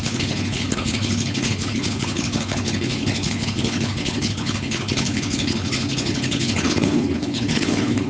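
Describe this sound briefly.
A 2021 Moto Guzzi V7's air-cooled 853 cc transverse V-twin running with its muffler removed, exhaust open at the header pipe.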